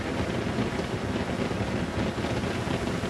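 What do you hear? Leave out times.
Wind rushing over the microphone at cruising speed on a Honda Gold Wing 1800, with the steady drone of its flat-six engine underneath.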